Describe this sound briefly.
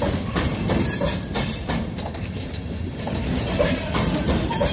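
Deutsche Bahn class 101 electric locomotive hauling an Intercity train of coaches past at close range: steady rumble of wheels on rail with repeated sharp clicks over rail joints and points.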